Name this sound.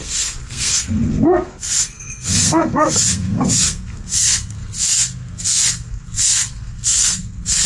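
rasping strokes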